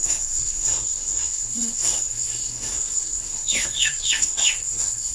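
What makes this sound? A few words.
bird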